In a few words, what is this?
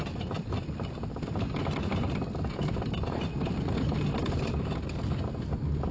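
vehicle engine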